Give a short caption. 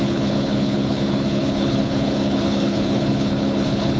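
Cessna 177 Cardinal's four-cylinder piston engine and propeller, heard from inside the cockpit as a loud, steady drone in flight.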